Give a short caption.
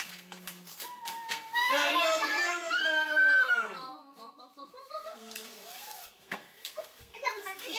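Tissue paper and a gift bag rustling and crackling as a present is unwrapped.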